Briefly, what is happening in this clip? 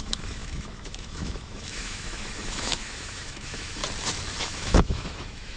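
Mountain bike rolling over a dirt forest single track, with leaves and branches brushing past and scattered small clicks and rattles.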